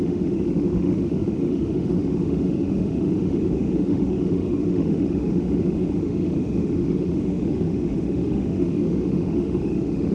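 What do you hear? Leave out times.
Steady roar inside the cabin of a Boeing 757-200 climbing after takeoff, heard from a seat near the rear: engine noise and rushing air, loud and even, with a faint steady whine above it.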